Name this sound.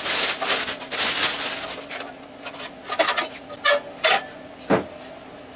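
handling noise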